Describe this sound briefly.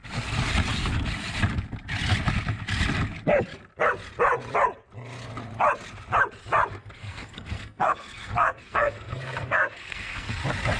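A dog barking and yipping over and over, short high-pitched calls coming in quick runs, some close together.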